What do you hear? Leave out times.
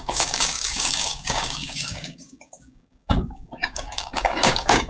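Trading-card packs and boxes being opened by hand: plastic wrapper crinkling and tearing in several spells, mixed with sharp clicks and taps of cardboard and cards being handled.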